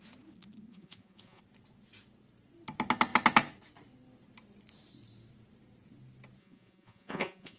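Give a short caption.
Small metal clicks and taps from hand work on a cut-off saw's motor housing.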